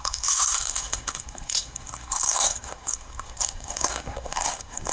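A person chewing a mouthful of food by mouth, in a series of short, crackly bursts a second or so apart.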